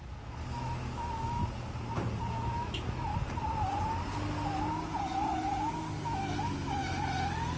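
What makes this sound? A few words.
truck engine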